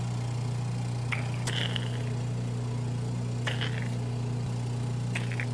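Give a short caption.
DiamondGlow facial machine's vacuum pump running with a steady hum. The suction wand gives about eight short, high squeaks at irregular intervals as it works over the skin.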